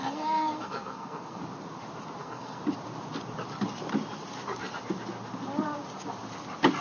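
A Northern Inuit puppy and an Alaskan malamute playing, quietly: panting and a few short whines, with scattered scuffles and knocks that come thicker near the end.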